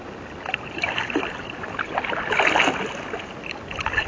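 Canoe paddles dipping and splashing in the water, with drips and short trickles. The splashes swell about every second and a half.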